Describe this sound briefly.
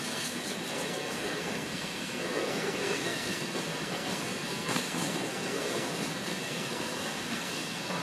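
Empty steel coal hopper cars of a freight train rolling past, their wheels running over the rails in a steady rumble that swells and fades as the cars go by.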